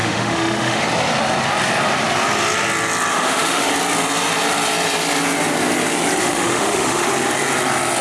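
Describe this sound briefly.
A field of RaceSaver sprint cars with 305 cubic-inch V8 engines racing at full throttle, several loud engines running together, their overlapping notes rising and falling as the pack goes round the track.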